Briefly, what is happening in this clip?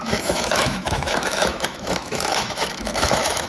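Cardboard Funko Pop box and its clear plastic insert being handled and opened by hand: irregular clicks, taps and rustling.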